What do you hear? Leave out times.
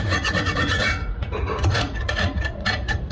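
A knife blade scraping rust and crust from the inside of an old cast-iron pot, metal grating on metal.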